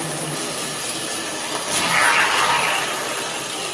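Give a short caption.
Model railway locomotive, a kit-built white-metal LNER F2 tank engine, running with two coaches: a motor hum and the rattle of wheels on the track.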